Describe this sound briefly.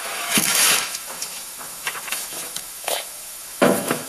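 Knocks and rustling from a Bible and a tablet being handled and set down on a lectern: several short knocks.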